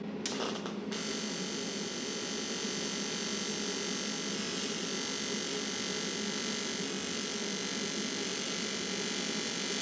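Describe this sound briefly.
Electric welding arc sizzling and crackling steadily as a bead is laid.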